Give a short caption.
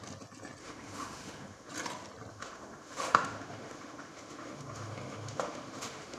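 Spatula stirring and mashing thick amala dough in an aluminium pot: faint soft scraping and squelching, with occasional sharp knocks against the pot.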